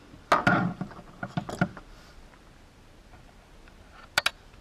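Sharp clicks and knocks of small hard objects being handled by hand. There is a loud cluster in the first two seconds, then two quick sharp clicks near the end.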